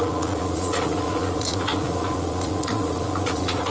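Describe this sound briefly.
White Knight C38AW compact reversing tumble dryer running on its cool-down: a steady motor hum with frequent light clicks from the laundry tumbling in the drum.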